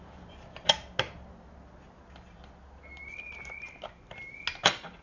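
Sharp plastic-and-metal clicks from handling the lower blade guard of a DeWalt DCS570 circular saw: two about a second in and another near the end. Between them comes a faint, wavering, whistle-like squeak lasting about a second and a half.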